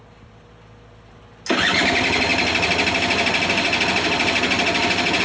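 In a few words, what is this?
quad engine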